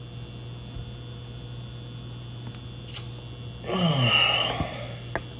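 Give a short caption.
Steady low kitchen hum while a pan preheats, broken by a few sharp clicks and knocks.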